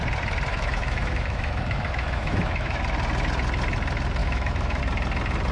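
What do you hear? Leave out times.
1963 Fordson Dexta's 2.4-litre three-cylinder diesel engine running steadily with a diesel knock while the tractor pulls a two-furrow mounted plough through the field.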